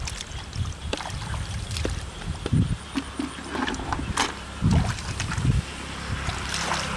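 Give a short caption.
Hands groping and sloshing through shallow muddy paddy water, with irregular splashes and low thumps.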